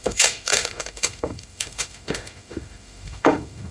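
Paper crinkling and tearing in the hands, likely the release backing from self-adhesive flashing: a scatter of short crackles. The loudest come about half a second in, with another a little before the end.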